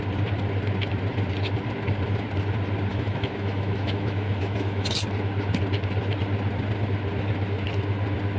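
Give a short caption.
Scallop shells clicking and scraping against each other and the board as they are handled, a few light clicks scattered through.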